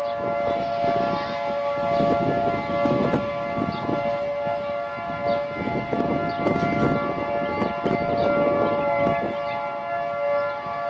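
Outdoor tornado warning siren sounding a steady tone, with a gusty low rumble underneath.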